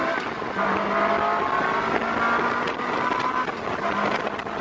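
Ferrari sports car engine running steadily under way, heard from inside the open-top cabin with wind noise. The engine note breaks briefly about half a second in and again about two and a half seconds in, each time coming back slightly lower.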